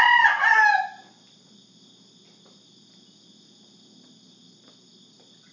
Sound effects > Animals
250727 051330 PH Roosters and crickets in the morning
Roosters and crickets in the morning. Recorded from the window of a house located in the surroundings of Santa Rosa (Baco, Oriental Mindoro, Philippines)during July 2025, with a Zoom H5studio (built-in XY microphones). Fade in/out and high pass filter at 180Hz -48dB/oct applied in Audacity.
chickens, soundscape, Santa-Rosa, farm, crickets, atmosphere, cock-a-doodle-doo, chicken, Philippines, ambience, outdoor, field-recording, insects, roosters, morning, countryside, rooster